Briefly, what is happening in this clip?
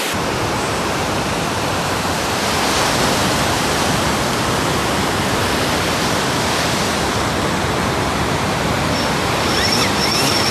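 Steady surf noise.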